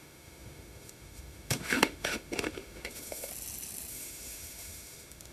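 A few sharp clicks and knocks as a plastic bottle and its cap are handled, then a soft, steady high hiss of small foam beads pouring out of the bottle onto slime for about two seconds.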